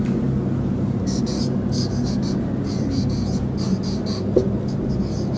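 Marker pen writing on a whiteboard: a run of short, high scratchy strokes, one after another, over a steady low hum.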